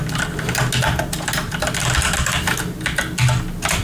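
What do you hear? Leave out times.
Typing on a computer keyboard: quick runs of keystrokes with short pauses between them.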